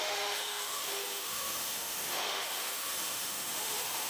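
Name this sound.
mitre saw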